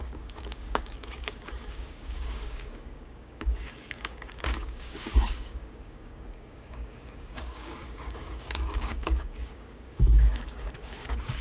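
Cardboard book mailer being handled and opened by hand: packing tape tearing loose and cardboard scraping and rustling, with scattered sharp clicks and a loud dull thump late on.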